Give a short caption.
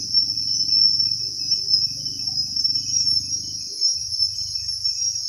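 Steady high-pitched insect chirring, like crickets, throughout.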